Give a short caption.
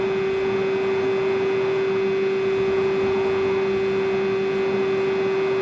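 Ganesh GT 1850 CNC lathe running with a steady hum while its tool turret traverses toward the chuck.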